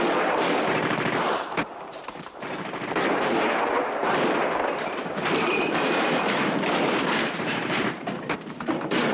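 Gunfire in a shootout: dense, rapid shots like machine-gun bursts, loud throughout apart from a quieter stretch about one and a half seconds in, with sharp single cracks near the end.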